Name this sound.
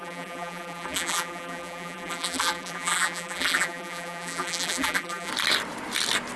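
stone grinding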